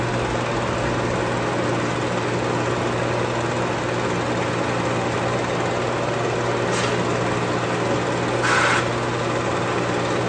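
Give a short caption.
Film projector running with a steady mechanical whir and hum.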